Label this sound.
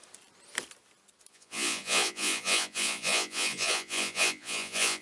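saw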